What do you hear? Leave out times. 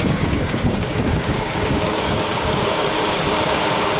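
Consew 1206RB industrial walking-foot sewing machine running, a steady, fast mechanical clatter.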